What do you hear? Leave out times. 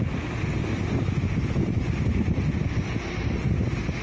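Steady road and traffic noise from riding in a moving vehicle on a busy road.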